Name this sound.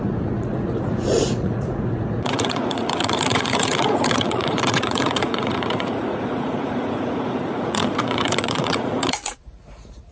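handling noise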